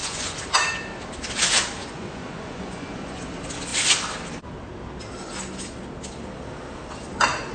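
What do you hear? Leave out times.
Green vegetable stalks being handled, cut and moved into a ceramic plate: a few short, scattered rustling and crunching noises with a couple of light knocks, separated by stretches of quiet room tone.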